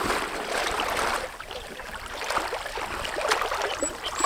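River water sloshing and splashing as a wading angler fights a hooked northern pike, with sharper splashes from the fish thrashing at the surface.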